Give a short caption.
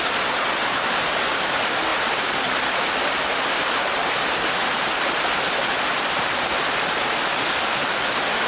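A steady, even hiss that stays the same throughout, with no distinct events.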